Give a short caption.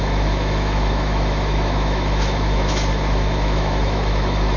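Hot-air rework station blowing steadily through its nozzle onto a phone's CPU chip to melt the solder, a constant fan hum and rush of air, with a few faint high ticks.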